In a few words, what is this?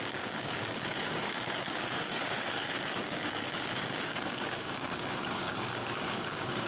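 rain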